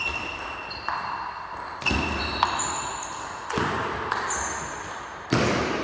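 Table tennis rally: the celluloid ball struck back and forth by rubber-faced rackets and bouncing on the table, each contact a sharp click with a short ringing ping, echoing in a large hall. Three harder hits about two, three and a half and five and a half seconds in.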